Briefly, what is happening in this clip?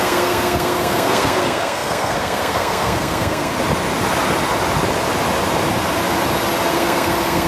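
Highway traffic passing: a continuous tyre and engine rumble from cars and trucks.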